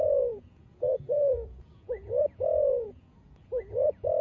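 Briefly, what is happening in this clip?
Spotted dove cooing.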